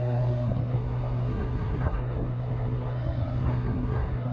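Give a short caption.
Yamaha 150 hp outboard motor running steadily at cruising speed while towing a tube, with water rushing in the wake and wind on the microphone.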